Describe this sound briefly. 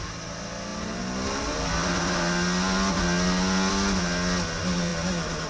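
Onboard sound of an IndyCar's Honda 2.2-litre twin-turbo V6 at racing speed, with wind rush.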